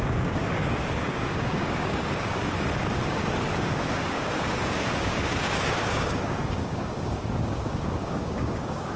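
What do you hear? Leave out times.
Surf breaking and washing over a shallow sandy beach, heard from right at the water's surface: a continuous hiss of foam and wash.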